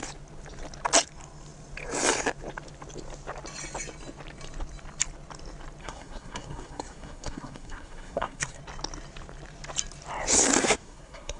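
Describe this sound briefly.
Close-miked eating sounds: wet chewing of chewy food and loud slurps of noodles from a bowl of broth.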